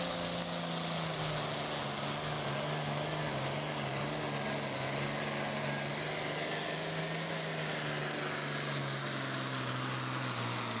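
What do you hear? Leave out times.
Diesel pulling tractor at full throttle dragging a weight-transfer sled.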